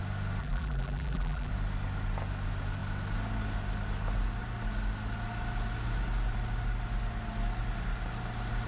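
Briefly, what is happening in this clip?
Motor vehicle engine running steadily with a low hum, its pitch shifting slightly now and then.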